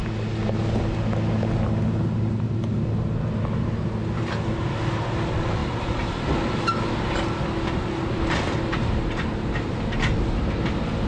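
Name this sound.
tractor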